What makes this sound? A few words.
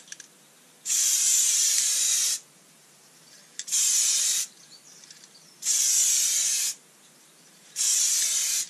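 spray can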